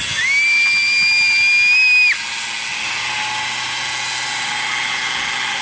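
Angle grinder with a cutting disc biting into the steel shell of a fridge compressor. A loud, high-pitched squeal runs from about half a second in to just past two seconds, then stops abruptly and gives way to a steady grinding hiss.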